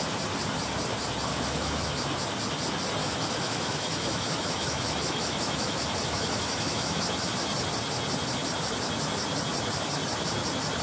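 Shallow stream flowing over stones, a steady rushing babble with a little force to it. Cicadas buzz over it in a high, fast-pulsing drone.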